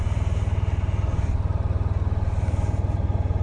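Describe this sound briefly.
Motorcycle engine running steadily at low revs, with an even low pulsing close to the microphone.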